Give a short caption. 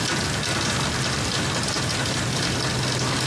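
Rain falling steadily at night, with many scattered drops ticking sharply on nearby surfaces.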